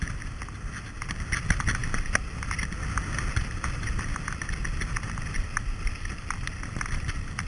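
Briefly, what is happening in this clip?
Mountain bike riding down a rutted dirt and gravel track: tyres rumbling over the ground, with frequent rattles and clicks from the bike and wind noise on the microphone.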